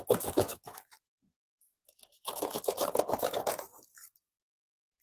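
Packing tape being ripped off a large cardboard shipping box and its flaps pulled open. It comes in two bouts of rapid ripping, a short one in the first second and a longer one from about two and a half to four seconds in.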